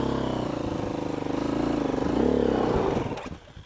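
KTM dirt bike's single-cylinder engine running at low revs, revving up briefly about two and a half seconds in, then dying away about three and a half seconds in. A few light knocks follow.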